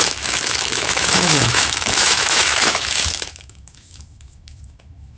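Thin clear plastic packaging bag crinkling as hands pull a kit out of it, for about three and a half seconds, then it stops; a few faint light taps follow.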